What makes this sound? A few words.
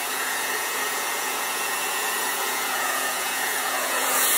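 hair dryer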